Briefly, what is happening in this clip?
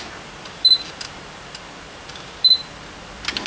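Sony A6000 focus-confirmation beep.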